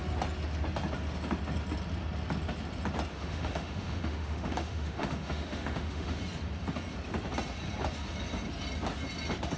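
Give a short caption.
Pakistan Railways passenger coaches rolling past: a steady low rumble with many sharp clicks of the wheels running over rail joints.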